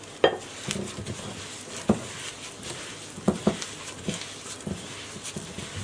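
Gloved hand mixing soft butter with brown and white sugar in a glass bowl by hand: a low squishing and rustling of the disposable plastic glove, broken by several sharp, irregular clicks and knocks against the glass.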